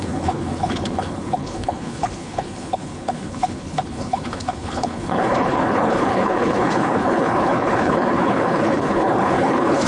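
Car turn indicator ticking steadily, a little under three ticks a second, over low road noise inside the cabin; about five seconds in the ticking stops and louder, steady tyre and engine noise of the car under way takes over.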